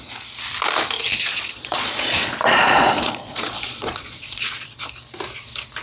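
Papers and sticky notes rustling and crinkling as they are shuffled and lifted off a laptop lid, with a sharp knock about half a second in as things are moved on the desk.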